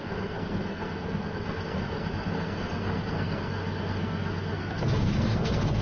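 Light aircraft's piston engine and propeller running at idle just after start-up, heard from inside the cockpit. It runs steadily, then grows louder about five seconds in.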